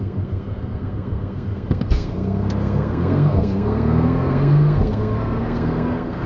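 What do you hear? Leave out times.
Bentley Continental GT engine and exhaust accelerating hard, its pitch climbing again and again and dropping back at each gear change, with a few sharp cracks along the way.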